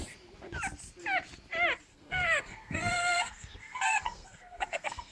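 Eight-week-old pug puppy whining: a run of short high whimpers, several falling in pitch, with one longer held whine about three seconds in, as it tries to climb onto the sofa.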